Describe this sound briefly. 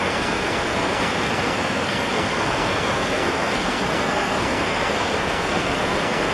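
Waterfall: a heavy, steady rush of falling water.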